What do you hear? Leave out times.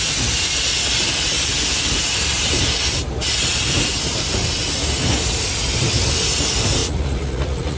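Steam locomotive heard from inside its cab, running with a steady rumble and rattling clatter.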